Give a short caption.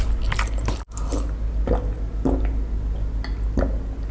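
Close-up eating sounds: a person chewing and slurping spicy instant noodles.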